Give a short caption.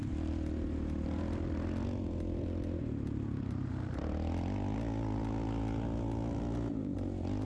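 Sport quad's engine running hard under load, heard from on board. Its pitch steps up and down several times with throttle and gear changes.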